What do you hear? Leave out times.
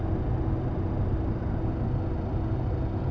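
Cessna Citation II's twin Pratt & Whitney JT15D turbofan engines running at taxi power, heard from inside the cockpit.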